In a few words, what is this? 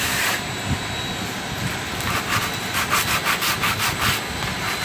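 sandpaper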